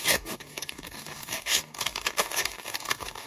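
Wrapping on a blind-box toy crinkling as it is torn open by hand: irregular crackles, with a few louder rustles and rips.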